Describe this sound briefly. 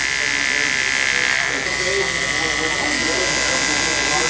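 Andis ceramic clipper with a 000 blade running with a steady high buzz while cutting hair, the buzz growing stronger and weaker as it works.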